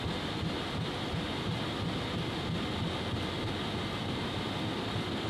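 Cockpit of a twin-engine Boeing jet airliner accelerating on its takeoff roll at takeoff thrust: a steady rush of engine and air noise with an uneven run of low thumps and rumble from the wheels rolling over the runway.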